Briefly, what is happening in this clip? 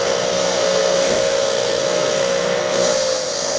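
Corsair H50 liquid-cooler pump head giving off a loud, steady buzzing whine of several tones after three years of silent running, a sign the pump is failing.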